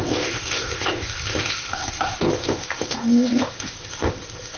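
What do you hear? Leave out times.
Ginger and garlic frying in hot oil in a pan, a steady sizzle.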